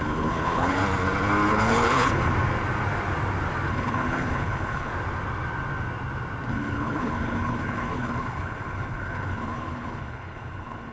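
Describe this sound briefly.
Suzuki RM250 two-stroke dirt bike ridden off-road, its engine running steadily.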